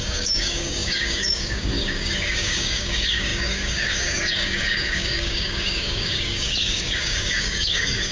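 Small birds chirping, many short calls sweeping down in pitch, one after another, over a faint steady low hum.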